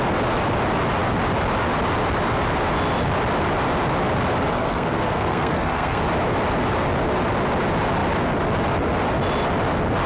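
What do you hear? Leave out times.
Motorcycle riding noise heard from the rider's seat: a steady rush of wind and engine at highway speed.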